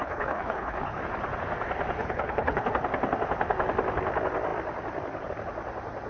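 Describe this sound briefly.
UH-1J helicopter hovering: its single turboshaft engine and two-bladed main rotor give a steady, rapid chopping beat.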